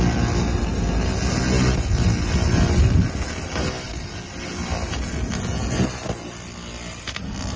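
Hulk 200 handheld laser cleaner ablating soot from red brick: a steady buzzing crackle with a strong high hiss as the beam sweeps the surface.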